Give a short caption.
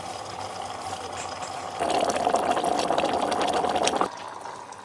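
Hot oil sizzling steadily in a stainless electric kettle as spicy hot-pot base ingredients fry.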